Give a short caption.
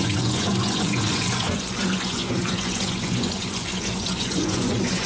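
Kitchen tap water running in a steady stream onto raw shrimp in a perforated metal colander, splashing through the shrimp and the colander.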